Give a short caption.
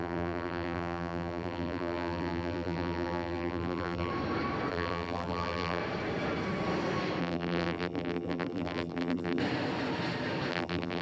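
Airbus A321XLR twin-engine jet airliner flying past, its turbofans giving a steady rush of jet noise.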